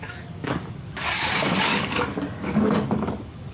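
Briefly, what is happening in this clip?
A shovel scraping into loose gravel on a truck bed.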